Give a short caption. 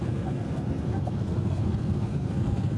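Many motorcycles and ATVs running past in a parade.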